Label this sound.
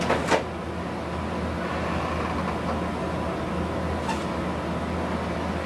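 machine hum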